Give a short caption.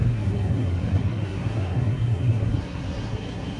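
Steady low engine and road rumble heard inside a moving city bus.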